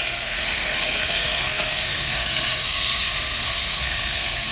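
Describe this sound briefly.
Fire extinguisher discharging in a steady hiss as a white cloud is sprayed onto a boat fire.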